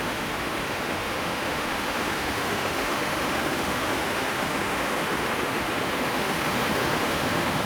新月沙灣, 新竹縣竹北市 - At the beach
At the beach, Sound of the waves, Zoom H2n MS+XY
Hsinchu County, Taiwan, 21 September 2017, ~10:00